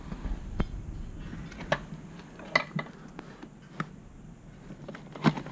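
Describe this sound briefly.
Scattered light taps and clicks.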